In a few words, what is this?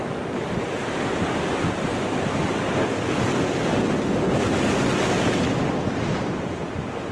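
ocean surf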